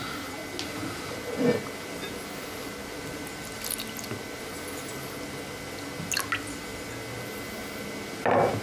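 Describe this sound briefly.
Homemade liqueur being strained through gauze in a plastic funnel into a glass bottle: faint pouring and dripping, broken by a dozen or so short sharp clinks and knocks of glass and kitchenware.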